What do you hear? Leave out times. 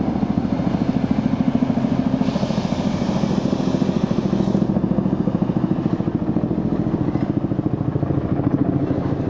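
Excavator-mounted log processor working: its diesel engine and hydraulics run steadily under load, with a few sharp knocks as the processing head handles logs.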